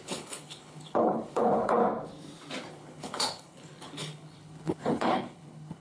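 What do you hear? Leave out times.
Several sharp knocks and clunks of wood and hand tools, from a spirit level and tools handled against a timber stair newel post and a tool belt.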